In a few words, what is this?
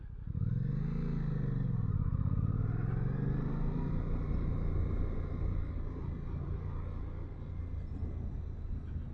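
motorcycle engine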